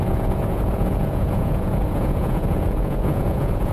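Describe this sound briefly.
Turbocharged four-cylinder car engine at full throttle, heard from inside the cabin, accelerating hard from about 100 to 240 km/h: the revs climb steadily and drop back at each upshift.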